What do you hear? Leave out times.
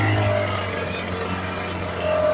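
Motorboat engine running steadily, a low even drone.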